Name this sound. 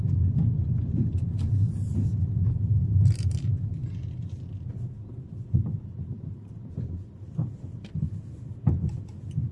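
car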